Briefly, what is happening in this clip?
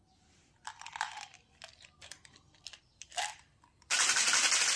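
Small plastic bottle of hard candy tablets being opened and handled, with clicks and short rattles.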